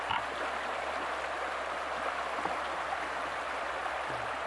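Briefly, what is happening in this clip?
Shallow mountain stream rippling steadily over gravel and stones.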